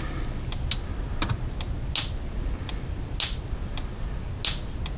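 Gallagher M400 electric fence charger's output pulse arcing across needle-nose pliers bridged between its terminals: a sharp snap about every 1.25 seconds, four times from about two seconds in, with fainter ticks between. It is a hot spark, the sign that the charger now puts out its proper voltage with the right transformer fitted.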